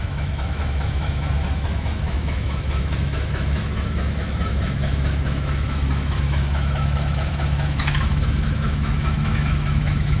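An engine running steadily at idle, with a brief hiss about seven and a half seconds in.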